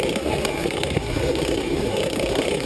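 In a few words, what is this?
go-kart engine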